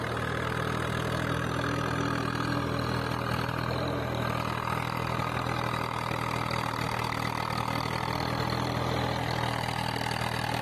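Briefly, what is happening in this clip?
An engine idling steadily, with a deep even hum.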